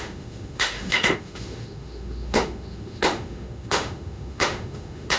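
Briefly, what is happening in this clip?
Hammer blows on a red-hot steel machete blank, forged from a sprocket and lying on a steel anvil post.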